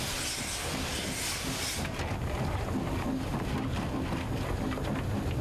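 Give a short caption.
Steam locomotive cab.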